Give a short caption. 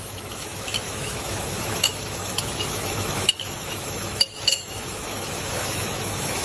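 Tomato-chilli sauce sizzling in a wok.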